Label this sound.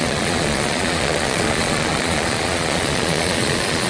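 river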